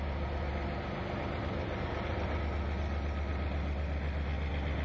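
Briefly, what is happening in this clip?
Diesel-electric freight locomotive pulling a train away and past.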